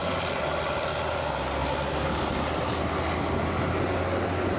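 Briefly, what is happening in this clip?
Caterpillar Challenger rubber-tracked tractor's diesel engine running steadily under load as it tows a train of pull-type earthmoving scrapers, with a faint high whine over the engine drone.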